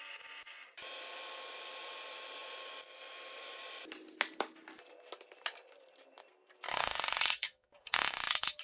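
A drill press runs steadily as a Forstner bit bores into a solid wood block. Then come a few light clicks and clatters as parts are handled, then three loud bursts of hammering as wooden dowels are driven into the block.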